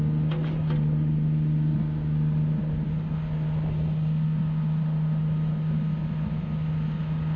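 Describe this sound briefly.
Engine of a 2014 Terramite T9 backhoe loader running steadily while the backhoe boom and bucket are worked.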